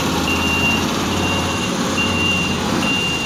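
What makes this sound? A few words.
mobile crane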